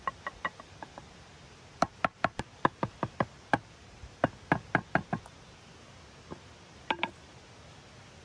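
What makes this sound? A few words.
hammering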